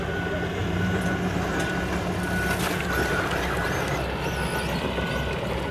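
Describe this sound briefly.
Steady drone of construction machinery from the site next door, with a high beep repeating at short even intervals. Underneath it, a Traxxas Slash Mudboss RC truck runs on the dirt oval.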